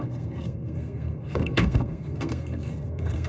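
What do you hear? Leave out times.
Paper and card from a K-pop album's contents being handled by hand.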